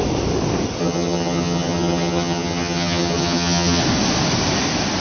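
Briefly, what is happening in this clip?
Sea surf breaking on a sandy beach, the swash running up the sand and draining back.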